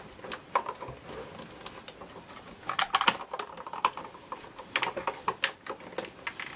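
Cuttlebug hand-cranked die-cutting machine being turned, its plates and cutting die squeezed through the rollers with a run of irregular clicks and cracks.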